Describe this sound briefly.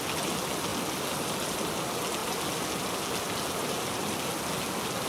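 Steady rain falling: an even hiss, strongest in the high range, speckled with many fine drop ticks.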